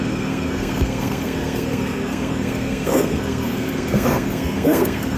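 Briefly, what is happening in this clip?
A steady mechanical hum, like a motor running.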